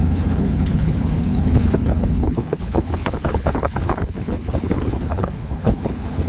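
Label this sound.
ferry engine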